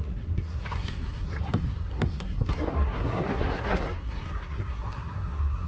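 A kayak being paddled: paddle strokes in the water and a few sharp knocks, over a steady low rumble.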